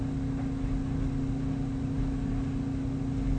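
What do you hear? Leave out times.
A steady low hum with one constant tone, unchanging throughout.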